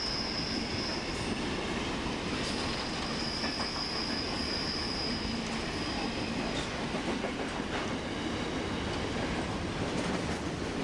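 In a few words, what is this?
freight train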